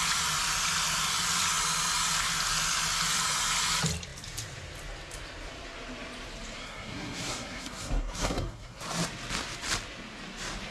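Tap water running steadily from a faucet over hands into a sink, cutting off abruptly about four seconds in. Then quieter scattered rustles and knocks, with paper towels pulled from a wall dispenser near the end.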